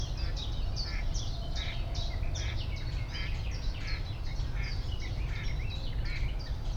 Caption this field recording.
04:30 Berlin, Wuhletal - Wuhleteich, wetland